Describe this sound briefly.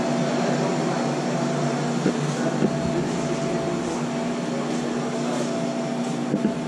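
Steady mechanical hum of room machinery, with a low drone holding two steady tones.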